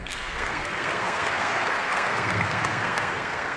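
Audience of seated guests applauding, the clapping starting about a third of a second in and holding steady.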